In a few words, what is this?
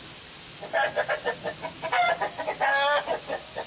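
chicken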